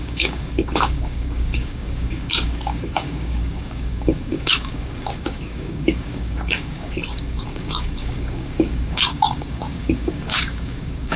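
A person chewing crunchy snack food, with sharp, irregular crunches coming every half second to a second.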